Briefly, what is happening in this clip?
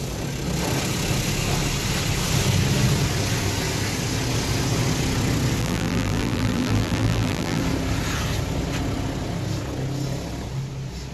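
Automatic car-wash rinse spraying water over a car, with the wash machinery humming, heard from inside the cabin.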